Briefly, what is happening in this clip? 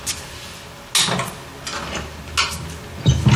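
A person moving about in a darkened room.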